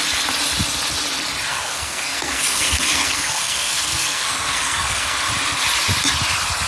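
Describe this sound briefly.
Raw goat meat sizzling with a steady hiss in a hot pan of fried garlic while it is stir-fried. A metal spatula clicks and scrapes against the pan several times.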